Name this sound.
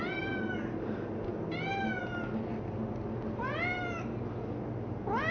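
cat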